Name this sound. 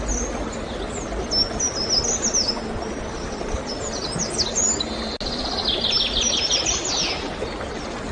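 bird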